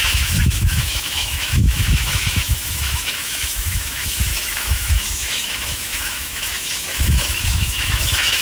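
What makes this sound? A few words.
garden hose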